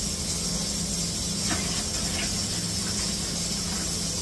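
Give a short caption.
Water running and being poured from a stainless steel bowl into a plastic fermenting bucket, topping up a beer-kit wort with water.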